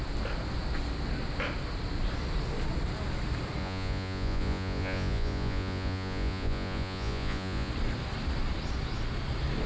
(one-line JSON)
{"title": "Taomi Ln., Puli Township, Nantou County - Walking in a small village", "date": "2015-09-03 07:41:00", "description": "Walking in a small village, Traffic Sound", "latitude": "23.94", "longitude": "120.93", "altitude": "482", "timezone": "Asia/Taipei"}